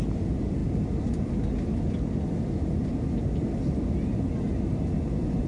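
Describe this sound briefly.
Steady low rumble of engine and airflow noise inside an Airbus A320 passenger cabin in flight, heard from a window seat.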